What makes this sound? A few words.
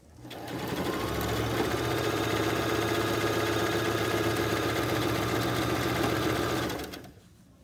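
sewing machine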